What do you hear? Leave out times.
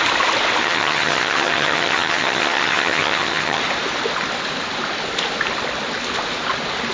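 Small rocky forest stream flowing steadily over stones.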